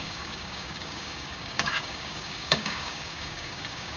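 Eggplant and carrot pieces sizzling in a frying pan over medium heat as they are stir-fried with a spoon, the spoon knocking sharply against the pan a few times, most clearly a little under one and a half and about two and a half seconds in.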